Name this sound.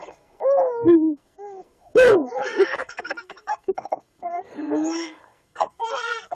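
baby laughter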